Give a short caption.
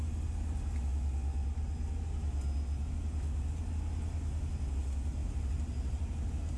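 Boat engine running steadily, a loud low drone heard from inside the cabin.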